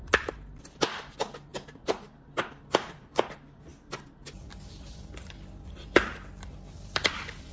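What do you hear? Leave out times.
Kitchen knife chopping through yellow pumpkin onto a plastic cutting board.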